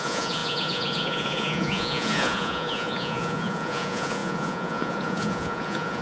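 Songbirds calling: a rapid high trill from about half a second in, lasting just over a second, then a short gliding call. Underneath is a faint steady hiss with a thin constant tone.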